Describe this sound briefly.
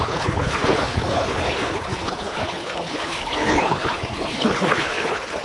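Splashing and sloshing of water as people wade and huskies swim in the shallows, with a few short voice calls.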